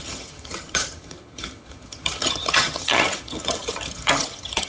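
Plastic shrink wrap on a cardboard box being cut with scissors and pulled off, crinkling and crackling in short irregular bursts, loudest about three seconds in.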